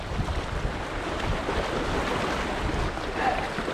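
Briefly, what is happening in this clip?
Small waves washing and splashing over the boulders of a rocky shoreline, with wind rumbling steadily on the microphone.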